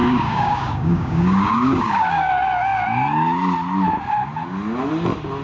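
BMW M4's twin-turbo straight-six revving in repeated rising surges while the car drifts, with the rear tyres squealing on asphalt in a wavering squeal that is loudest through the middle.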